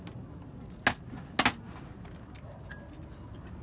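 Two sharp claps about half a second apart, a little over a second in: ceremonial guards' rifle drill, the rifles brought up from the ground in crisp movements against hands and uniforms.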